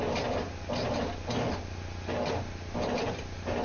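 Babylock serger set for a coverhem stitch, sewing slowly in short spurts, about six in the few seconds, as the hem is stitched along the marked line.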